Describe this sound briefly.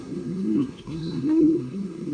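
Old German Cropper pigeons cooing.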